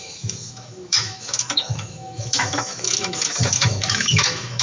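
Irregular sharp metallic clicks and clinks of hand tools at work on the car, ratchet-like at times; the loudest click comes about a second in, and a quick cluster follows a couple of seconds later.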